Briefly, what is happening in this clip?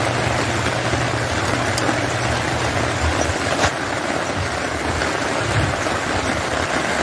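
Steady rain falling, an even hiss with no breaks.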